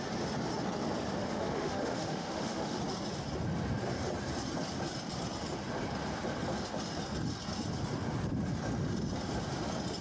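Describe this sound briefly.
Empty container flat wagons of a freight train rolling past in a long line, their wheels clattering over the rail joints in a steady clickety-clack.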